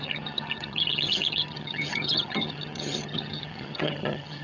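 Small birds chirping, with a quick run of high chirps about a second in and a few more shortly after; a single sharp knock near the end.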